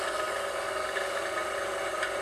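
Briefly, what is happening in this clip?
Electric wire stripping machine's motor running with a steady whine.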